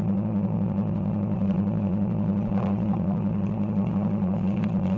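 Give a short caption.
Microwave oven running: a loud, steady low hum.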